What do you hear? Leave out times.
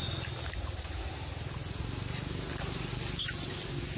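Outdoor ambience: a steady high insect drone over a low rumble.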